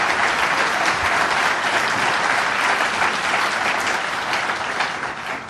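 An audience applauding, the clapping dying away near the end.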